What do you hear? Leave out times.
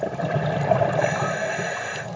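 Scuba diver's regulator exhaust.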